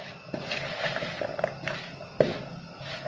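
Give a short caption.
Spoon stirring and tossing chopped potato and onion through dry gram flour in a plastic bowl: irregular scrapes and light knocks of the spoon against the bowl.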